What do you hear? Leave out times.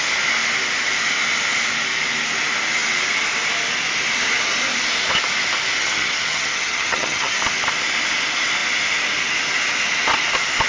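Steady loud hiss from a Hero's steam engine being heated over a burner flame.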